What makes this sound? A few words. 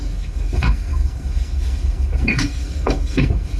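kitchen utensils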